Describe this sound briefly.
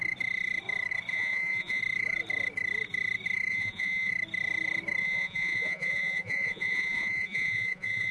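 A clock ticking with steady, evenly spaced ticks.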